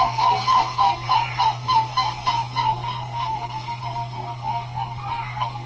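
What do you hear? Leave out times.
Birds calling.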